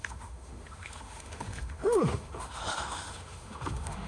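Paddling on an inflatable paddle board: quiet water sounds and small knocks of the paddle over a low rumble of wind and handling on the phone microphone. A short falling call, like a voice, cuts in about halfway through.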